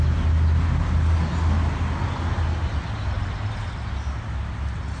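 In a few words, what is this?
ambience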